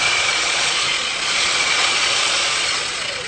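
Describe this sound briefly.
Hedge trimmer running: a steady, high, hissing mechanical whine.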